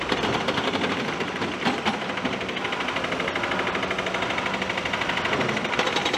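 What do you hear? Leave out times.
Hydraulic breaker hammer on an excavator pounding rock in a fast, even run of blows, with the machine's engine running underneath.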